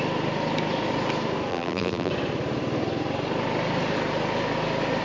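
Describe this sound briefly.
Motorcycle engine running while riding, its note wavering slightly, under steady wind and road noise on the microphone.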